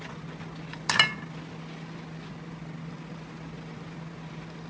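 A steady low hum, with faint rustling of parchment paper as prosciutto is wrapped around brie, and one sharp ringing clink about a second in.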